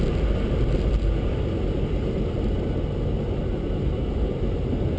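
Steady low rumble of a car driving on slushy, snow-covered road, heard from inside the cabin: engine and tyre noise.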